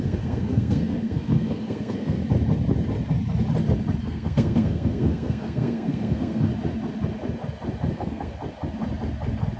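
Passenger train running along the track, heard from aboard: a steady low rumble of wheels on rails with a few sharp clicks.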